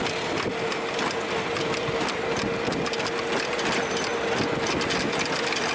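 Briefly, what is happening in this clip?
Small engine of a motorized rickshaw running steadily while under way, a constant drone over road and traffic noise.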